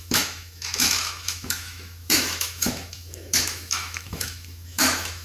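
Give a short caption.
Aluminium underarm crutch tips and shoes knocking on a hardwood floor during a slow crutch walk, in what the walker believes is a four-point gait.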